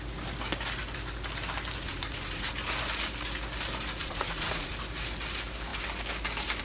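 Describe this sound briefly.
Ball garland rattling and clicking as it is wound around an artificial tree.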